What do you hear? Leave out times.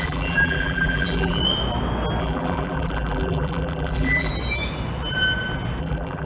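Solo violin playing high, thin sustained notes and sliding pitches.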